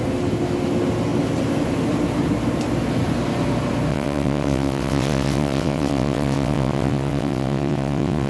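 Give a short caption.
Volvo B9TL double-decker bus heard from inside the saloon while under way: its Volvo D9B diesel engine and driveline drone steadily.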